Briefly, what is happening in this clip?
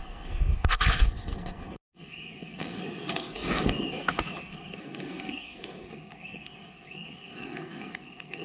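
Birds chirping over and over in the background along a river.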